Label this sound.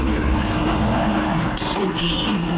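dishes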